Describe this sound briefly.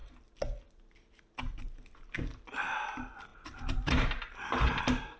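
A large kitchen knife hacking and stabbing into a roasted lamb head's skull on a cutting board.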